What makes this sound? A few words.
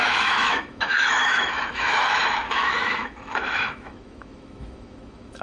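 metal tins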